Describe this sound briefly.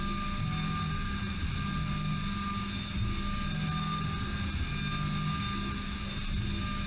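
DMG Mori DMU 65 monoBLOCK 5-axis CNC mill milling aluminum under flood coolant.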